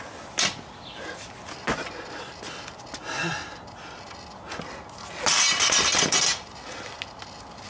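Loaded barbell dropped from overhead onto rubber mats, the bar and plates clanking and rattling for about a second as it bounces and settles, a little past the middle. Two single sharp clicks come earlier.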